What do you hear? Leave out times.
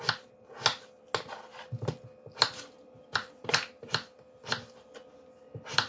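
Kitchen knife chopping peeled potatoes into cubes on a wooden cutting board.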